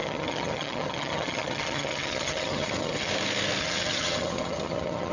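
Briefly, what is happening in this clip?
Rubber fine-grinding mill running.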